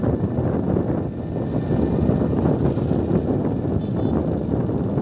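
Motorbike being ridden along a street, its engine running steadily under road and wind noise: a continuous low rumble.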